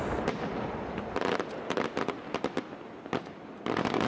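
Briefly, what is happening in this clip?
Aerial firework shells bursting overhead.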